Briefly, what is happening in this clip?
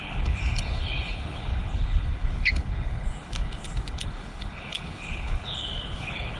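Wild songbirds chirping in the background with short, repeated notes, over a low rumble, with two sharp taps. Late on, a steady low hum comes in and the chirping gets busier.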